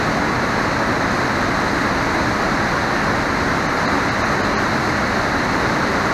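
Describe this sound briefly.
A mountain-gorge waterfall rushing: a steady, dense wash of falling and churning whitewater.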